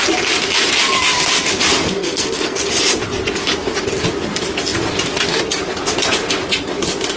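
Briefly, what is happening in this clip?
Crisp crunching of raw lettuce leaves being bitten and chewed, coming in several bursts of rapid crunches, over a steady low hum.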